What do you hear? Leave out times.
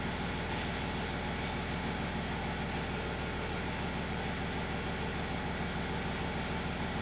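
Cummins ISB6.7 inline-six turbodiesel engine idling steadily.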